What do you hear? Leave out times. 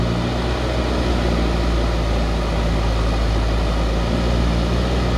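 JCB 3DX backhoe loader's diesel engine working hard as the front loader pushes and lifts dirt.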